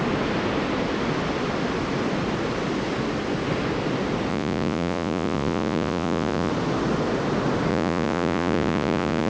on the beach, wind, Sound of the waves, birds sound
Zoom H2n MS+XY
Manzhou Township, Pingtung County, Taiwan